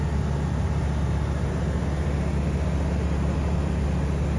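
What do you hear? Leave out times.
Ultralight aircraft's piston engine and propeller running steadily in flight, heard from inside the cockpit as a loud, even drone with a low hum under a wash of rushing noise.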